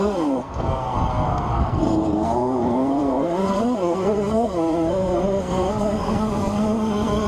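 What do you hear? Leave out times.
Honda CR85's two-stroke single-cylinder engine revving hard under full throttle and easing off again and again while ridden on a dirt track. Its pitch climbs and drops repeatedly as the rider shifts and rolls off.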